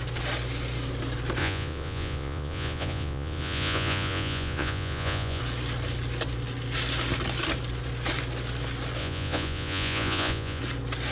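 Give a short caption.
Steady low background hum.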